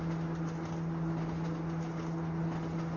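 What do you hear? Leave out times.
Corrugated-carton two-colour printing and slotting machine running steadily: a constant mechanical hum with a low steady tone and its overtones. Faint ticks and rustles of cardboard sheets ride on top.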